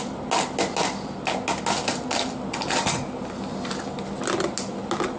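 Instant egg soup sachet handled and tipped out into a mug: an irregular run of small dry clicks and crinkles, several close together in the first half, stopping about a second before the end.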